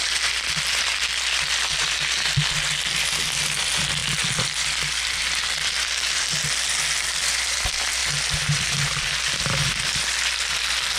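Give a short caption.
Marinated New York strip steaks sizzling in oil on a George Foreman electric grill plate: a steady frying hiss broken by a few sharp pops.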